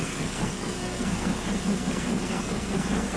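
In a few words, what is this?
train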